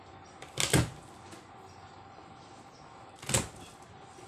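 Kitchen knife chopping onto a cutting board while slicing garlic and onion: two sharp chops, about a second in and again a couple of seconds later, over a faint steady hum.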